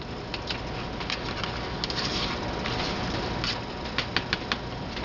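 Raw chicken pieces being pushed off a paper plate into a bowl of batter: soft scraping and handling noise with scattered light clicks, and a quick run of about four clicks about four seconds in.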